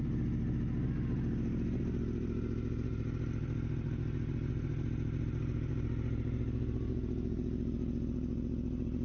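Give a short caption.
2015 Yamaha YZF-R1M's crossplane inline-four started on the button.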